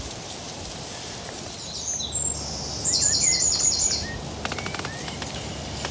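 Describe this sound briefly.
Wild birds chirping and trilling, with repeated short high notes and quick runs of ticks over a steady outdoor hiss.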